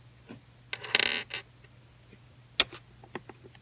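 Fingers handling a plastic LEGO minifigure: a short rustling scrape about a second in, then a sharp plastic click and a few small ticks as the figure is pressed onto the baseplate's studs. A faint steady hum lies underneath.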